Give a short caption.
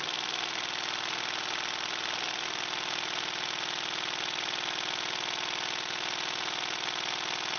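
Homemade inline-twin magnetic piston engine running: coils pull and push its two rare-earth magnet pistons, switched by an optical sensor and a relay, making a steady mechanical clicking clatter that starts abruptly. The engine is running at only half power.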